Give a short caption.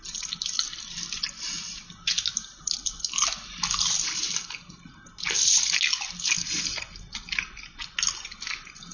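A person eating chicken kottu roti close to the microphone.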